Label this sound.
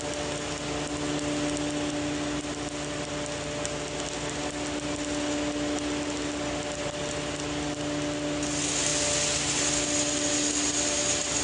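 welding arc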